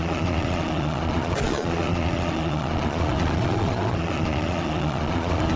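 Truck engine running steadily, with a short rushing noise about one and a half seconds in.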